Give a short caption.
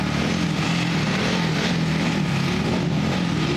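KTM 1290 Super Duke's V-twin engine running hard and steadily during stunt riding, at an even loudness throughout.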